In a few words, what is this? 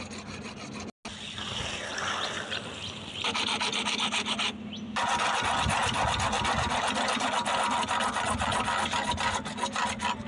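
hacksaw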